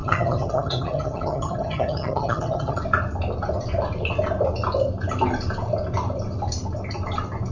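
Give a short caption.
Water dripping without stopping in a small room: many quick, irregular drips over a steady low hum.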